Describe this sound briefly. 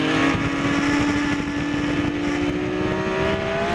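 Kawasaki ZX-6R's inline-four engine at racing pace, heard from onboard.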